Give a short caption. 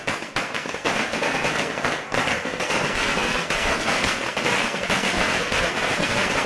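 Strings of firecrackers going off in a dense, continuous rattle of sharp bangs.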